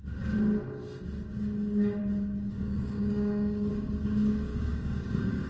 Sound effects > Other
Raw Industrial Recordings-Scratching Metal 004
Audio recorded by me. Field recording equipment: Tascam Portacapture x8 and microphone: RØDE NTG5. Raw recording file, basic editing in Reaper 7.